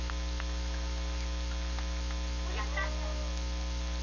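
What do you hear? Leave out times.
Steady electrical mains hum running under the whole recording.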